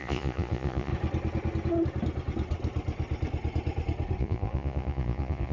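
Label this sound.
boat engine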